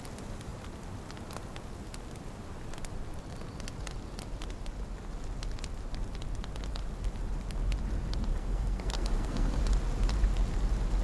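Wood pyre fire catching and crackling, with many scattered sharp pops and a low rumble that builds from about four and a half seconds in.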